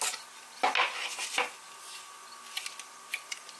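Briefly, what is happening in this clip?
A small hand roller run back and forth over peel-and-stick walnut veneer, pressing it onto the pressure-sensitive adhesive: faint rubbing with scattered light clicks and wooden knocks from the workbench and the panel being handled.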